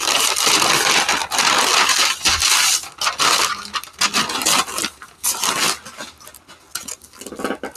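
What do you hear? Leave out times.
Cardboard shipping box being opened by hand: tearing and rustling of the box and its packing.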